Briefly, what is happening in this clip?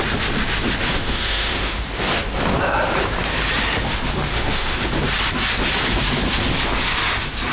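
Felt whiteboard eraser being scrubbed back and forth across a whiteboard in repeated wiping strokes as the writing is cleared off.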